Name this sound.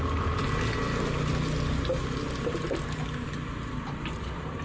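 utensils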